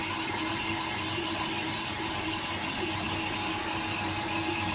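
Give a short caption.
Metal lathe running steadily while boring out the inside of a thick steel cylinder sleeve, a constant machine hum under the noise of the cut.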